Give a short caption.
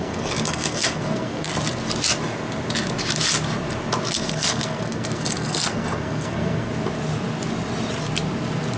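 Chef's knife chopping grilled chicken on a thick wooden cutting board.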